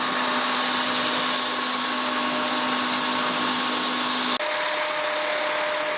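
DIY CNC router's spindle motor running at speed while its bit cuts a groove in a red plastic sheet: a steady whine with a hiss of cutting. A momentary dropout about four and a half seconds in, after which it carries on at a slightly different pitch.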